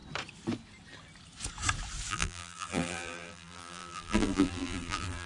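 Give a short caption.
Scattered knocks and clatter of a whitebait net's frame and mesh being gripped and handled.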